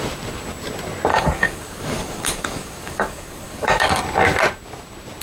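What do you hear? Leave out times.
Scattered clicks and clacks of the metal parts of a Belgian M1871 Comblain rifle's brass-framed falling-block action being handled and refitted.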